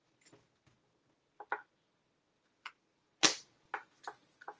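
Baseball trading cards clicking and snapping as a stack is thumbed through card by card: about ten short, sharp flicks at uneven spacing, the loudest a snap about three and a half seconds in.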